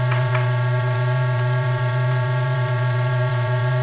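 Steady low electrical mains hum with faint higher overtones, the background hum of an old film soundtrack, with two or three faint ticks in the first half second.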